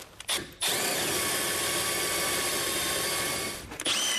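Milwaukee M12 cordless drill boring a half-inch bit through a pre-drilled hole in a bumper beam to enlarge it: one steady run of about three seconds with a motor whine, then a shorter second burst near the end.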